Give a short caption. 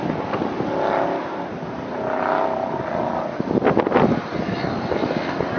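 Off-road race truck's engine revving hard under load as it climbs a rocky dirt hill.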